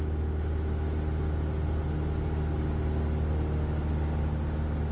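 Cessna 172's piston engine and propeller droning steadily at constant power, heard inside the cabin.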